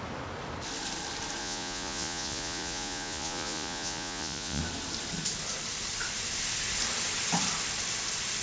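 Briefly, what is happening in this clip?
Shower running: water spraying from an overhead shower head onto a person, a steady hiss with scattered small splashes.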